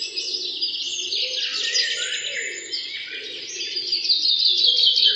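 A chorus of many small birds chirping and twittering without a break, over a lower sound that swells and fades.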